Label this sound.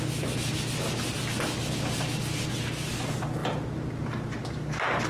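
whiteboard eraser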